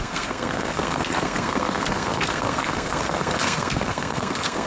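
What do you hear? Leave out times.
Steady rain, with frequent sharp ticks scattered irregularly through it.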